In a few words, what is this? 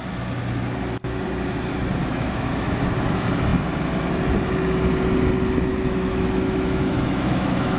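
diesel generator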